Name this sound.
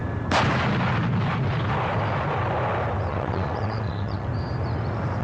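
howitzer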